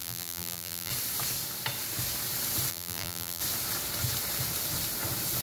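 Chopped vegetables sizzling in a stainless steel frying pan over a gas flame while a wooden spatula stirs them, with a few light scrapes against the pan. The sizzling cuts off suddenly near the end.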